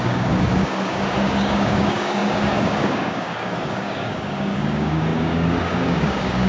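A motor engine running steadily, a low hum whose pitch shifts a little, over a rushing background noise.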